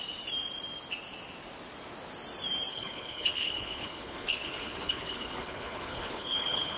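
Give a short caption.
Forest ambience.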